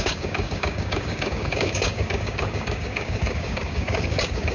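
Vintage hit-and-miss gas engine running, firing with a sharp crack about every two seconds over a steady low rumble of flywheels and belts.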